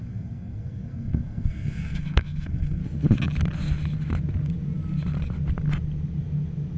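Distant low, steady rumble of a Boeing 787-9's Rolls-Royce Trent 1000 jet engines at takeoff power during the takeoff roll. Several sharp clicks and knocks come between about one and a half and five and a half seconds in.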